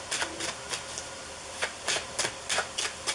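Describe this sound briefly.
Tarot deck being shuffled by hand, the cards passed from hand to hand in small packets.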